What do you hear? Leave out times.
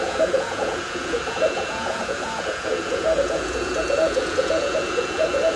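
Two Trees Sapphire Plus 3D printer printing at 130 mm/s: its stepper motors whine in short tones that jump rapidly from pitch to pitch as the print head changes direction, over a steady hiss.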